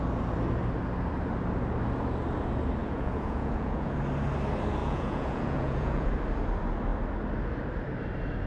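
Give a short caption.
Steady road traffic noise from cars driving along a multi-lane road, a continuous rumble with a few vehicles swelling louder as they pass.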